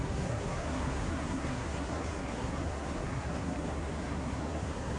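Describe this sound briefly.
Steady mechanical hum of rice combine harvesters running, low engine drone under a level hiss.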